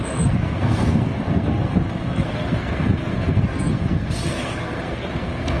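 Concrete mixer truck's diesel engine running with a low, uneven rumble as the truck drives.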